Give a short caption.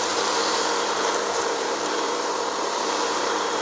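Hoover WindTunnel upright vacuum cleaner running steadily on carpet, its motor humming with a constant hiss, while the brushroll chews through a big pile of fluff with scattered crackles and sharp ticks as debris is pulled in.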